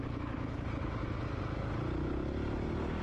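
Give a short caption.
Honda CRF450RL dual-sport motorcycle's single-cylinder four-stroke engine running while riding, its pitch rising and falling as the throttle opens and closes.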